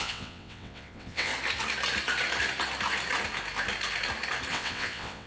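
Ice rattling hard inside a Boston cocktail shaker (metal tin sealed onto a mixing glass) as a cocktail is shaken for about four seconds. A few clinks come first as the tin is fitted onto the glass, and a sharp knock comes at the very end.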